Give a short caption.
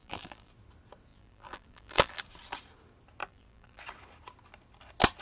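Handheld corner-rounder punch snapping through the corners of a cardstock panel.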